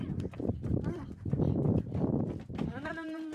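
Rumbling, jostling handling noise from a handheld camera carried on the move. About two and a half seconds in, a person lets out a long cry held at one steady pitch for over a second.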